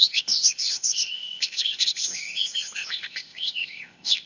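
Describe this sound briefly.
Oriental magpie-robin singing: a varied stream of rapid whistled phrases.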